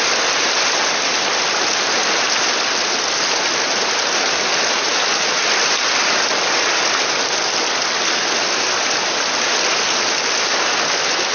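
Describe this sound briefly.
Fast-flowing river water rushing and churning in white-water rapids over rocks.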